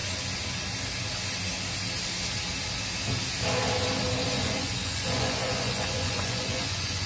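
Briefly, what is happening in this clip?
0 gauge model steam locomotives running slowly around a layout's shed yard.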